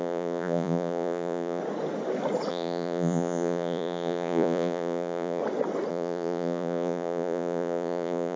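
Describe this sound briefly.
Shallow stream running steadily, with intermittent splashing and short clicks as a hooked brown trout thrashes at the surface while being played to the net.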